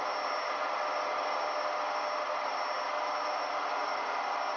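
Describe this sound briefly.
Hoover Quattro Powerjet AE140 front-loading washing machine spinning at high speed on its fast spin, a loud steady roar with a few constant whining tones. The noise comes from broken drum bearings.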